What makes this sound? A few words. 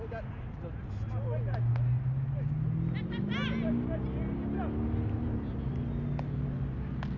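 engine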